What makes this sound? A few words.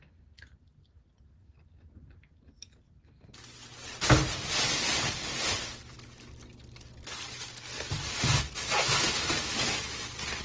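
water tap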